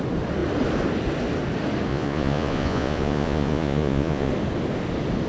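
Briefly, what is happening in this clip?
Sea surf washing and breaking over a rocky shoreline, a steady rushing noise, with wind buffeting the microphone.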